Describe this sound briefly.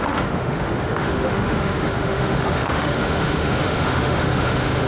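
A Kia sedan's engine and tyres as it drives slowly up and stops close by: a steady low rumble that grows gradually louder.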